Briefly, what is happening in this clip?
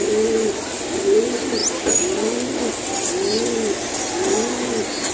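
Domestic pigeons cooing, faint.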